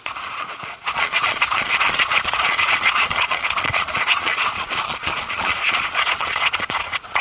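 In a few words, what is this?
hand saw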